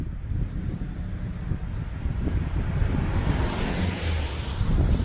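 Wind buffeting the microphone, with the swelling hiss of tyres on a wet road as a van passes close by about three and a half seconds in.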